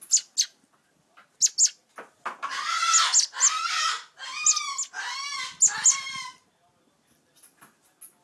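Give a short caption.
Blackbird nestling begging for food.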